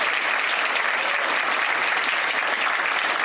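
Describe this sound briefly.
Audience applauding steadily.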